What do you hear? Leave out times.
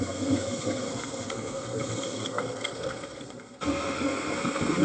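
Scuba diver's exhaled bubbles from the regulator, heard underwater.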